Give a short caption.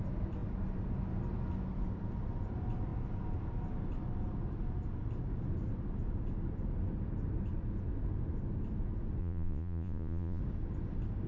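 Car being driven: a steady low rumble of road and engine noise.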